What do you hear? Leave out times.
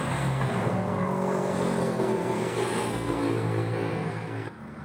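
Motorcycle engines running and revving as bikes move along the street. Loud and continuous.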